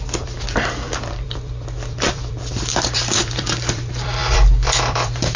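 Plastic packaging being cut and torn open by hand: crinkling and tearing, with scattered short crackles.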